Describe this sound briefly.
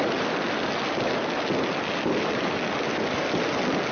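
New Year's Eve fireworks going off without a break: a dense, continuous crackle of firecrackers and rockets.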